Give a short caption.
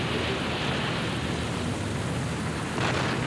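Steady, loud roar of aircraft engines and wind over a carrier flight deck: a dense rumble with a hiss, and no separate events.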